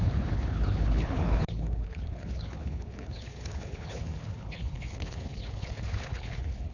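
Small birds chirping over and over against a steady rumble of wind on the microphone, with a rushing noise that drops away about one and a half seconds in, and light crinkling of a plastic bag being handled.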